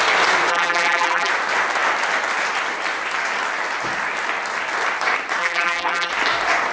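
Audience applauding: many hands clapping at once, loudest at the start and easing off slightly toward the end.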